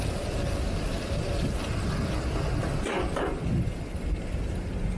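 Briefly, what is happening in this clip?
Trek hybrid bicycle rolling along a city street: a steady low rumble of tyres and air.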